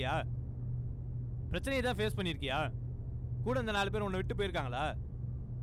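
A man speaking Tamil in three short phrases with pauses between, over a steady low hum.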